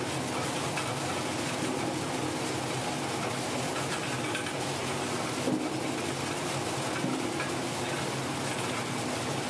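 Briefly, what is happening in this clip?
Six-brush stainless-steel taro peeling and washing machine running: a load of taro corms tumbling and knocking against each other on the turning nylon brush rollers, a steady dense clatter.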